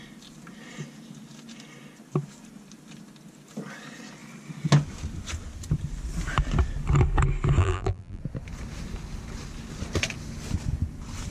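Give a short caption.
Clicks, knocks and rustling of gloved hands handling and trimming greasy stern-gland packing rope, with louder spells of handling noise and a steady low hum underneath.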